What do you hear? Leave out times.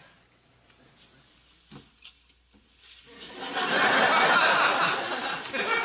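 Studio audience laughing.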